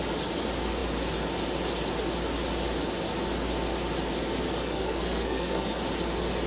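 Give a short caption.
Flood coolant gushing over a steel workpiece on a CNC lathe while a carbide-shank boring bar cuts inside the bore: a steady wash of spraying liquid over a low machine hum, with a faint steady tone.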